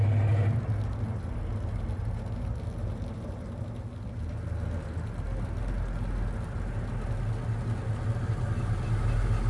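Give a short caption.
1977 Ford Maverick Grabber's engine running at low speed.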